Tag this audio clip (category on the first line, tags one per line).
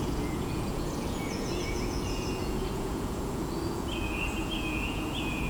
Soundscapes > Nature
field-recording
sound-installation
raspberry-pi
phenological-recording
data-to-sound
natural-soundscape
artistic-intervention
modified-soundscape
soundscape
weather-data
nature
Dendrophone
alice-holt-forest